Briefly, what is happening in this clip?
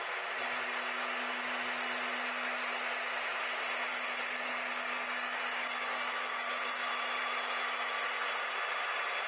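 HO-scale model diesel locomotive running along the track: a steady whir from its small electric motor and its wheels on the rails.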